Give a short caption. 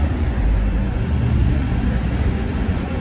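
Street traffic with a motor vehicle passing close.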